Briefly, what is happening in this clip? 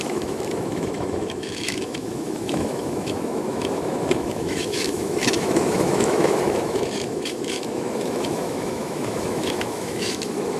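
Skateboard wheels rolling on asphalt.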